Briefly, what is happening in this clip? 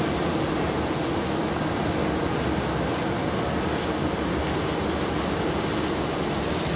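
A steady hum of many honeybees buzzing close by.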